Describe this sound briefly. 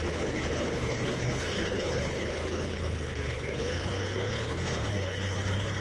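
Side-by-side UTV engine running steadily while driving over a dirt trail.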